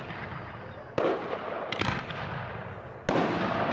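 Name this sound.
fireworks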